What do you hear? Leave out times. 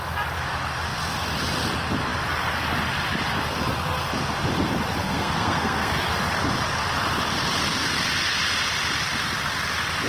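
XtremeAir XA-42 aerobatic plane's six-cylinder Lycoming engine and propeller running at low power as it rolls along the runway: a steady low drone under a broad rush.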